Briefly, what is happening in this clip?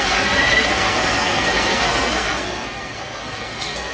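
Manual metal lathe turning a hardened steel shaft with a brazed carbide tool.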